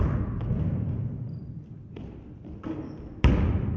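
A basketball bouncing on a sports hall floor: one hard bounce right at the start and another loud one about three and a half seconds in, each ringing on in the echo of the large empty hall.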